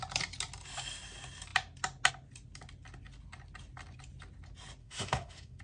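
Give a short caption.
Hard plastic parts of a Dyson BP01 fan impeller and motor housing clicking, scraping and rattling in the hands as they are twisted and prised apart. The small clicks come irregularly.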